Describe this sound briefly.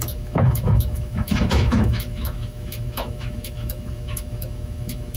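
1947 Seth Thomas Baxter desk clock movement ticking softly.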